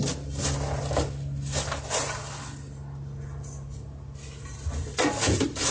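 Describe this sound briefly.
Wooden boat planking and a long thin wood strip being handled on a workbench.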